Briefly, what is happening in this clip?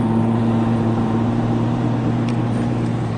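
Turbocharged Nissan Sentra B13's 1.6-litre GA16DE four-cylinder engine heard from inside the cabin while driving.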